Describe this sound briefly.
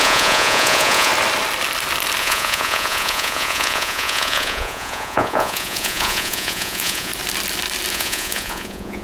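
Kimchi sizzling in hot oil in a frying pan as it is stirred with a wooden spatula.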